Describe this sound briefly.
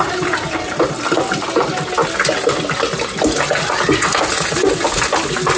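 Hot oil sizzling and popping in a covered pot as scallions, garlic and hot peppers fry in it. The popping comes from the moisture in the aromatics hitting the oil.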